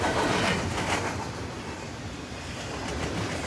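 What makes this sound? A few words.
freight train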